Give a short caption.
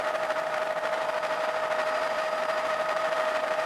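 Helicopter in flight, heard from inside the cabin: a steady high engine whine over a fast, even beat from the rotor.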